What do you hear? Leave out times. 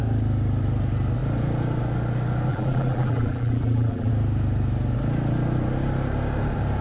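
ATV engine running under way, its pitch rising and falling slowly as the throttle opens and eases off.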